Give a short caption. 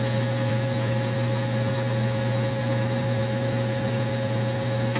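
Metal lathe running steadily, its chuck spinning a small brass workpiece.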